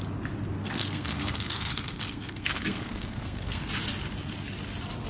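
Crinkling, rustling handling noise as a plastic suction head is fitted onto a hydra facial handpiece and its hose is moved. The noise comes in bursts, about a second in and again between two and four seconds, over a low steady hum.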